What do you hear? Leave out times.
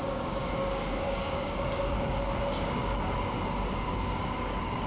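Stockholm metro train running at speed, heard from inside the car: a steady rumble of wheels on track with high whining tones that drift slowly in pitch.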